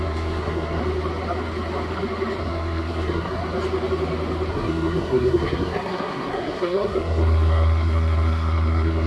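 Compact excavator's diesel engine running steadily as it digs, with a steady hum over it. The low engine sound drops away briefly about five and a half seconds in, then comes back louder.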